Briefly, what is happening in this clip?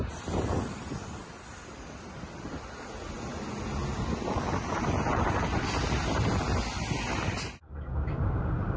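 City road traffic with wind noise on the microphone.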